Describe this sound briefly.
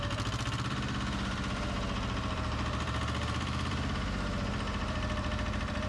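Tomo Vinković TV 731 tractor engine running steadily, with a wavering tone that glides up and down in pitch a few times.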